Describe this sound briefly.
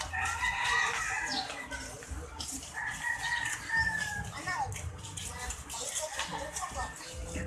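Outdoor background of distant voices and animal calls.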